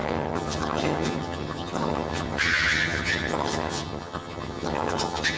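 Tennis rally on a hard court: a serve followed by irregular sharp pops of rackets striking the ball and the ball bouncing, back and forth, with a brief squeak about two and a half seconds in, likely a shoe on the court surface.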